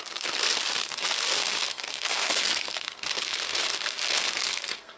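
Plastic packaging bag crinkling as it is handled and opened, an uneven rustling that stops shortly before the end.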